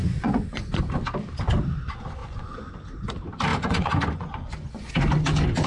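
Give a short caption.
Irregular knocks, bumps and scuffs of gear being handled on a fibreglass boat deck, as a landing net is moved off a landed shark.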